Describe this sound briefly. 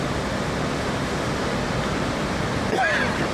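Steady rushing of water churned up by the propellers of a river cruise ship in a canal lock.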